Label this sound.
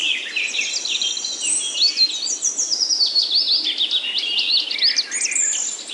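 birds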